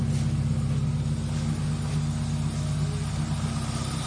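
Hyundai Verna's SOHC 12-valve four-cylinder engine idling steadily and evenly while still cold. The smooth idle shows the misfire is gone now that the leaking ignition coil has been repaired.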